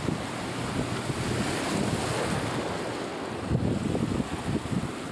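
Seawater surging and splashing over shoreline rocks, with wind buffeting the microphone.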